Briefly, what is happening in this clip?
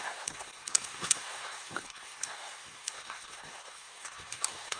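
Footsteps of a person running: a quick, even patter of faint strikes.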